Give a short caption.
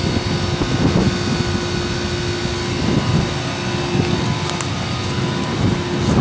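A steady machine hum, a constant drone with a fixed pitch over a low rush, with a few soft rustling swells.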